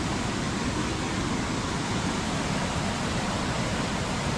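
Waterfall running high with rain-swollen water: a steady, loud rush of falling water.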